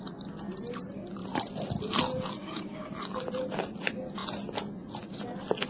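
A person chewing bacon right at the microphone: an irregular run of sharp mouth clicks and bites, the loudest about two seconds in.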